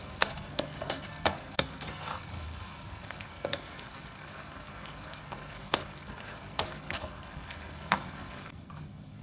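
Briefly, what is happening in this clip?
Stir-fry of bean sprouts, chives and tofu sizzling in a pan. A wooden spatula tosses it, with frequent sharp knocks and scrapes against the pan.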